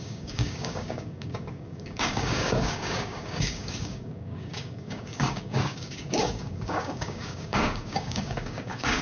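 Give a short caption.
Handling of a cardboard case and the sealed card boxes inside it: scattered knocks and taps as boxes are lifted out and stacked, with brief rustling of cardboard and wrap.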